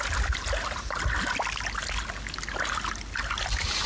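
Hands moving through shallow muddy water: faint sloshing and trickling with scattered small splashes and a couple of soft wet thumps.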